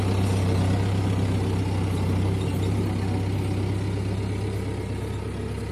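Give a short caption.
Mahindra Arjun Novo 605 DI tractor's four-cylinder diesel engine running steadily while it works a dozer blade through loose soil.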